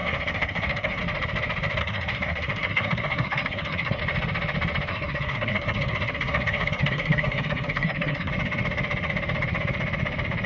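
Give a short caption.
Oil-fired 9-inch-gauge live steam locomotive running along the track at the head of a long, loaded passenger train: a steady, even mechanical rumble with no break or change.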